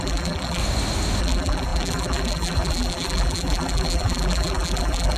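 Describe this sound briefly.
Heavy rain falling steadily during a thunderstorm, with no thunderclap in this stretch. A thin, steady high tone sits under the rain.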